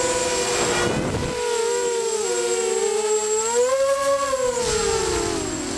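Multirotor drone's electric motors and propellers whining, heard from a camera mounted on the drone. Several close pitches beat against one another and rise together to a peak about four seconds in, then fall away. There is a short rush of wind noise about a second in.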